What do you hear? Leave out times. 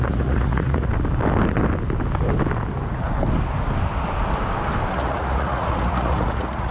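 Heavy wind buffeting on the microphone of a moving electric moped, with tyre noise and scattered knocks from riding over a rough mud-and-gravel track.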